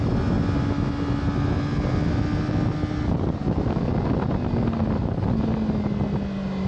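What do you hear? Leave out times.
Honda sport bike's engine heard from onboard over wind rush: the engine note drops as the bike brakes hard from high speed into a slow corner, holds low and steady through the turn.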